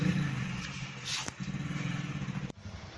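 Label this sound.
motorcycle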